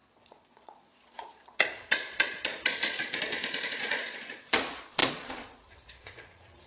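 A dog's hard plastic ball being batted and bouncing across a tile floor, with the dog's claws scrabbling on the tile: a fast run of loud clacks and rattles begins about one and a half seconds in, two harder knocks come near the middle, then it dies down.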